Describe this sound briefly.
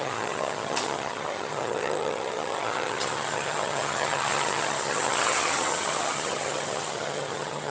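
Car engines idling with a low steady hum that shifts in pitch now and then, under the chatter of a crowd.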